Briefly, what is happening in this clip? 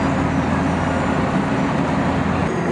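Heavy road-paving machinery running: the diesel engine of a tracked asphalt paver laying asphalt, a steady low drone.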